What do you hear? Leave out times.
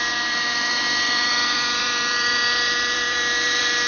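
Thunder Tiger Raptor 30 nitro RC helicopter hovering: its small two-stroke glow engine and rotors give a steady high-pitched whine, with small shifts in pitch as the pilot holds it in a low hover.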